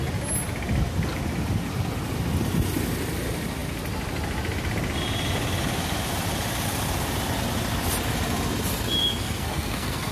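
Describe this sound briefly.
Car engines idling and street traffic running steadily, with a low rumble that swells and eases as vehicles pull up and move off.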